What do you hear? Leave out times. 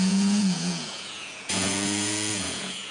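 A handheld electric power tool running in bursts.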